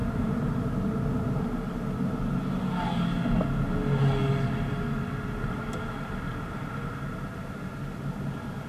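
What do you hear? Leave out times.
Car driving slowly in traffic, heard from inside the cabin: a steady low engine and road hum.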